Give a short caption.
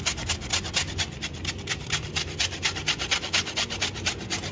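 A block of mozzarella cheese rubbed quickly back and forth on a flat stainless steel hand grater.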